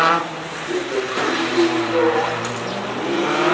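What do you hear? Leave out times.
Mitsubishi Mirage CJ4A gymkhana car's four-cylinder engine revving hard up and down as it is driven around the course, heard at a distance from trackside.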